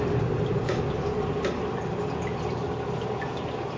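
Aquarium water trickling and dripping steadily over a faint steady hum, with small drips throughout and two sharper drips about one and one and a half seconds in.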